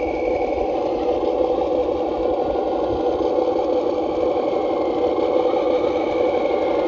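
RC CROSS KrAZ-260 6x6 scale truck running slowly, giving a steady, even motor-and-drivetrain drone with a faint thin whine above it.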